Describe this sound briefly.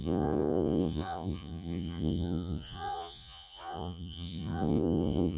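Bluetick Coonhound baying: several long, drawn-out bawls at intervals over a steady low rumble.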